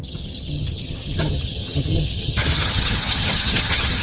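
Chopped tomatoes and green chillies sizzling in hot oil in a small metal kadai. The sizzle starts just after the start and grows much louder about two and a half seconds in.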